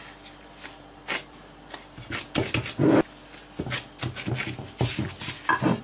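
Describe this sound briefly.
Sourdough bread dough being kneaded by hand on a plate: irregular sticky squelching and rubbing, with a few sharp taps against the plate.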